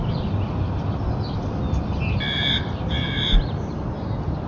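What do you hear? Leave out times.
Birds calling and chirping over a steady background hiss.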